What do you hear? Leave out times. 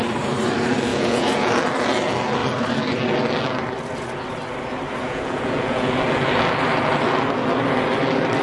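Jet noise from an F-22 Raptor's twin Pratt & Whitney F119 turbofans as the fighter manoeuvres overhead.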